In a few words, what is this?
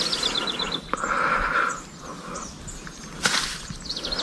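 bird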